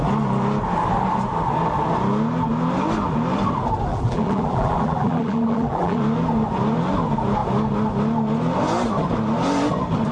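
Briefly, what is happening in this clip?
Inside the cabin of a 1000 hp Nissan R35 GT-R drift car on a drift run.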